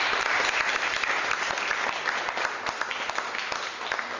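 Audience applauding, loud at first, then thinning out into scattered separate claps toward the end.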